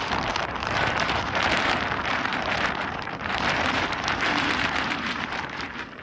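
Strong wind gusting across the microphone of a phone filming from an exposed pier, a rushing, buffeting noise that swells and drops with the gusts and fades out near the end.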